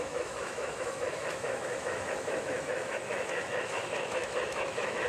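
Model steam locomotive running on a three-rail O gauge layout as it comes toward the microphone: a steady running noise of wheels and motor on the track, with faint, quick clicks from the rails growing from about halfway through as it draws close.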